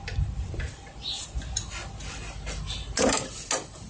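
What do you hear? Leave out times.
Irregular metallic clinks and ticks of a spanner working on the brake pipe fittings of an ABS unit as they are loosened.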